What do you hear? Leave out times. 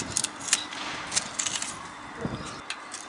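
Long metal tweezers picking dead dry leaves out from among potted succulents: quick dry scratching and crackling clicks.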